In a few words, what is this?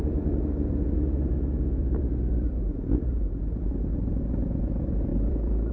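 motorcycle engine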